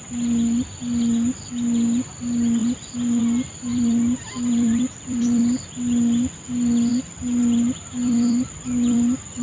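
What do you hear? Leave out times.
Quail (puyuh) calling.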